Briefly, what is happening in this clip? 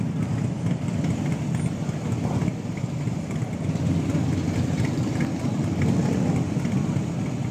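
A procession of Harley-Davidson V-twin touring motorcycles riding slowly past at low revs.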